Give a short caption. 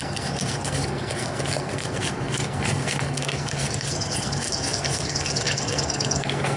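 North American porcupine chewing fruit and vegetables, a run of irregular crisp clicks and crunches.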